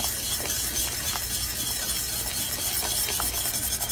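Wire whisk scraping and rattling against the inside of a stainless steel pot in fast, continuous strokes, whisking brown gravy.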